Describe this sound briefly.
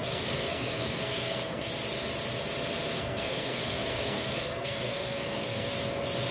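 Compressed-air spray gun with a siphon-feed cup spraying paint: a steady hiss of air and atomised paint with a faint steady tone.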